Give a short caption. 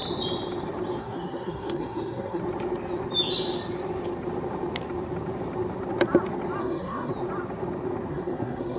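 Forest ambience: a steady high-pitched insect drone.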